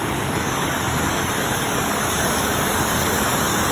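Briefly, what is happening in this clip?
Water spilling over a small stone weir in a woodland stream.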